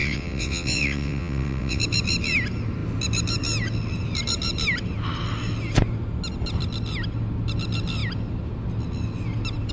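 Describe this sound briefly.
Red-wattled lapwing giving its alarm call.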